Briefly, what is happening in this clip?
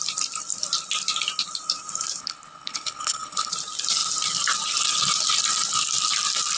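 Batter-coated okra deep-frying in hot ghee in a wok: a sizzle full of small crackling pops.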